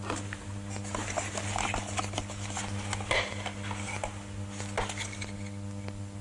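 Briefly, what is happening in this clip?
Small clicks and rattles of rummaging through a wooden drawer and box for a button.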